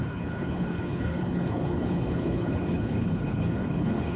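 Freight train of autorack cars rolling past at steady speed: a continuous rumble of wheels on rail, with steady high tones above it.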